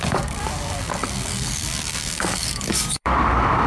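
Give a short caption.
BMX bike's freewheel hub ticking as it rolls, with a few sharp knocks of the bike on the ground.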